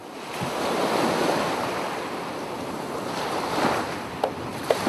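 Steady rushing noise like ocean surf, fading in over about a second and then holding, with two faint clicks near the end.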